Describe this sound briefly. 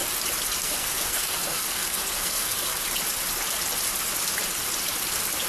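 Steady rain falling: an even hiss with scattered small drop ticks, including water falling off the roof edge.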